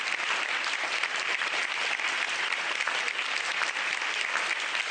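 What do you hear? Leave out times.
Sustained applause from a seated audience in a banquet room, many people clapping steadily after a keynote address.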